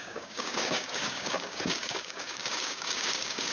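Brown packing paper crumpling and crinkling as it is handled, with a few sharper crackles.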